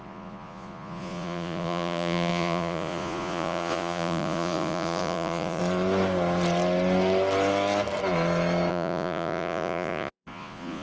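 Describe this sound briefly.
Race cars climbing a hillclimb course, their engines revving up through the gears with a pitch that rises and steps down at each shift as each car approaches and passes. There are three separate passes with two abrupt cuts.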